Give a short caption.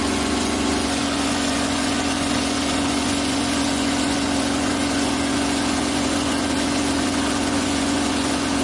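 Airplane engine running at high power to drive wind through a metal tunnel onto a fence panel: a loud, steady drone with rushing air, first at 90 mph wind.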